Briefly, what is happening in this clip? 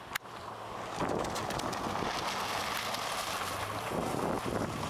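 Cars driving on lake ice under wind buffeting the microphone.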